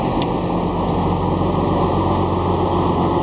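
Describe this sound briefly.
Diesel engines of Volvo tractor units running at low speed as they drive slowly past one after another.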